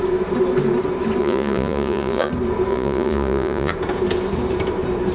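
Coffee pouring from a glass carafe into a ceramic mug, then two sharp clinks of the glass carafe knocking against the coffee maker as it is set back, about two and three and a half seconds in.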